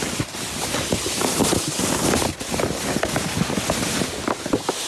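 A sled sliding down a snowy slope: a continuous scraping hiss of snow under the sled, broken by many short crackles and crunches as it hits lumps of snow.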